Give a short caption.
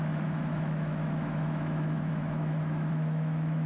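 A powered parachute's engine and pusher propeller run at a steady cruise power, heard from on board as a loud, even drone with the rush of air over the cart.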